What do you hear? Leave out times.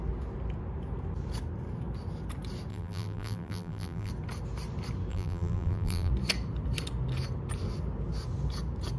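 Metal and plastic parts of a Black & Decker 4300 drill bit sharpener's chuck assembly handled and fitted together by hand, giving scattered light clicks and scrapes.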